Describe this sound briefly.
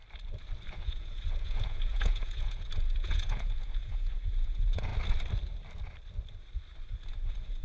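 Mountain bike descending a dirt trail, heard from a camera mounted on the bike: a steady rush of wind on the microphone and tyre noise.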